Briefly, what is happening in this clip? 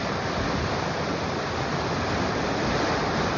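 Steady rushing, churning noise of Mud Cauldron, a steaming hot acidic mud pool, its surface churning and giving off steam.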